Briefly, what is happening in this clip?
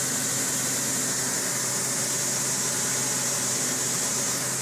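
Five-fan gravity separator running.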